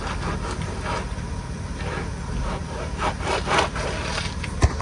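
Short bursts of rubbing and rustling from work gloves and clothing being handled, over a steady low rumble of wind on the microphone, with one sharp click near the end.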